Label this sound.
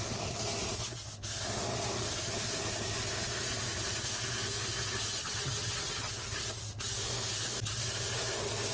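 plasma cutter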